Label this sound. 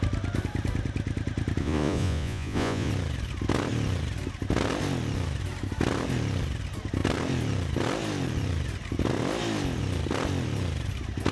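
motorcycle engine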